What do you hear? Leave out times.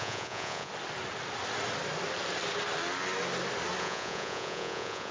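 Street traffic in a narrow street.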